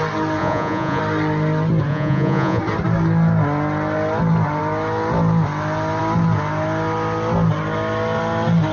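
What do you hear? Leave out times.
Car drifting in its own tyre smoke: the engine revs hard in repeated rising pulls while the tyres squeal.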